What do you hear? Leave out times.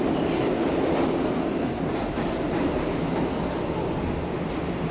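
Inside a SEPTA Adtranz M4 Market-Frankford Line subway car under way in the tunnel.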